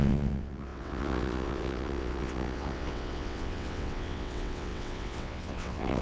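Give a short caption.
Tractor engine running steadily as it pulls a trailer loaded with wood.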